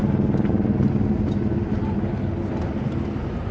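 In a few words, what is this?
engine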